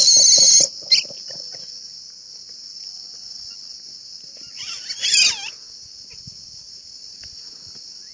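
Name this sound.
monkey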